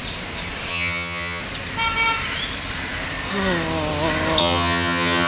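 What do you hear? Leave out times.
Street traffic.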